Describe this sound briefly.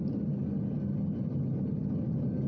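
Airbus A320 jet engines heard from inside the cabin as a steady roar.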